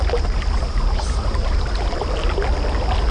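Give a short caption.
River water lapping and trickling close to a GoPro's microphone, with small scattered splashes over a steady low rumble. A faint, steady high-pitched whine runs underneath.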